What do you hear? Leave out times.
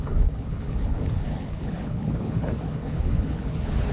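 Motorboat under way on open sea, its motor running under heavy wind buffeting the microphone, with water rushing past the hull.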